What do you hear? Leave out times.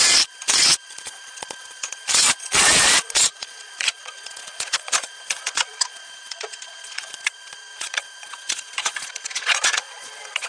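Cordless impact driver run in short bursts, one after another, driving screws into a steel router-table top plate.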